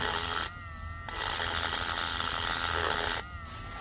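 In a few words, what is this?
rotary tool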